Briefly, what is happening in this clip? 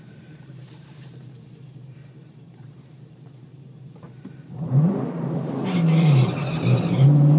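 2010 Chevrolet Camaro SS's 6.2-litre V8 heard from inside the cabin.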